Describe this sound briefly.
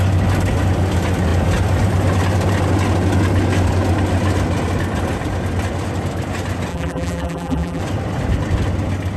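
Kubota ProDex rice combine harvester's diesel engine running steadily as the machine cuts rice, with a constant low hum.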